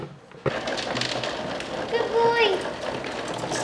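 Steady rush of water in a turtle tank, starting suddenly about half a second in, with a short child's vocal sound about two seconds in.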